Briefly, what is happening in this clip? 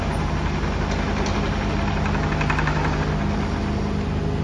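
Kubota U27-4 mini excavator's three-cylinder diesel engine running steadily as the machine drives forward and turns on its tracks.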